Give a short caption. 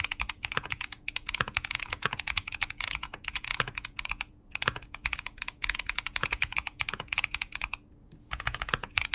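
Steady, fast typing on an aluminium-cased Keychron Q60 mechanical keyboard with Akko Cream Yellow switches and re-lubed stabilizers: a dense run of keystroke clacks.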